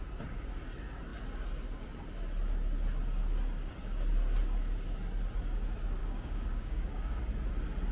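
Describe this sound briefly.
Busy city street traffic, overlaid with gusty wind buffeting the microphone in a deep, uneven rumble.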